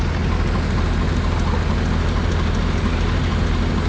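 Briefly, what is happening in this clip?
Kubota tractor's diesel engine running steadily.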